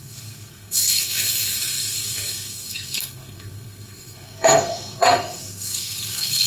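Water poured into a bowl of raw rice for about two seconds, then two sharp knocks about half a second apart, and a hand swishing the rice around in the water near the end: rice being washed before soaking.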